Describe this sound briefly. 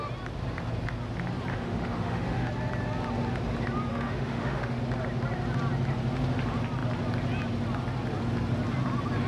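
Engines of a line of classic cars running steadily at low speed as they pass, over the chatter of a roadside crowd.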